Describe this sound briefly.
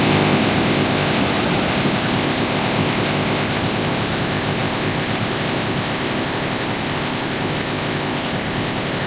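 Water overflowing a dam, a steady, even rush that does not change.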